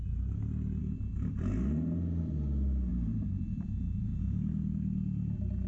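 Turbocharged Honda F20C four-cylinder engine of a drift truck running low under load, revving up and back down once about two seconds in.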